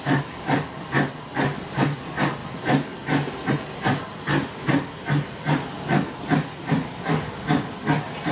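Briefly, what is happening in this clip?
Steam locomotive exhaust beats, heard from a carriage of the train it is hauling.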